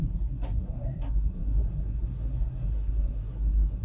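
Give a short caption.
Steady low rumble of a car's engine and road noise heard from inside the cabin while driving.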